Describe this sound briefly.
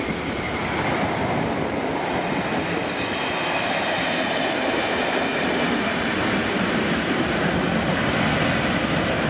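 Colas Rail Class 37 diesel locomotives, English Electric V12-engined, hauling a test train past the platform.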